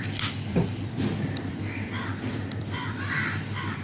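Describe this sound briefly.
Crows cawing several times in the background.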